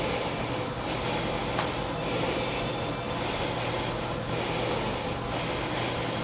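A woman's audible breathing through the nose, picked up close on a clip-on microphone while she holds a one-legged yoga balance: about five slow breaths, each about a second long, over a faint steady hum.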